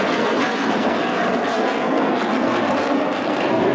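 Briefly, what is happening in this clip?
Military fighter jet passing low overhead.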